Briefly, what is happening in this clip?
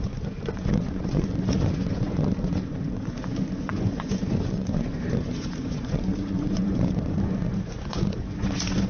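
A Lectric Xpeak e-bike with 26x4 fat tyres being ridden over a muddy trail: a steady rumble of the tyres on the ground, with rattles and knocks from the bike and wind on the microphone.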